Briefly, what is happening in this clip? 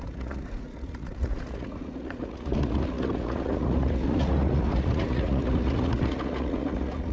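Electric mountain bike ridden over a rough trail: tyres rolling over gravel and rock with rattles and knocks from the bike, wind on the microphone and a steady hum.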